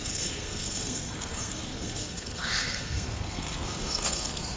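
Dense, steady chorus of many laying-duck ducklings peeping in their crates, with one brief pitched call standing out about two and a half seconds in.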